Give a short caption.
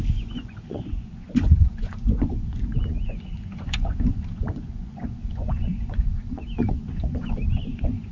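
Small waves lapping and knocking against the hull of a Ranger bass boat: a steady low rumble with frequent irregular slaps.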